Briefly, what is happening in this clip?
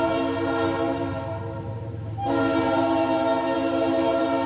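CSX U23B diesel locomotive sounding its air horn for the crossing: a loud multi-note horn chord in long blasts.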